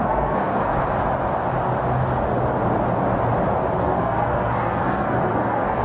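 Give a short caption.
Steady roar of heavy motorway traffic, mostly tyre noise from cars and lorries passing at speed.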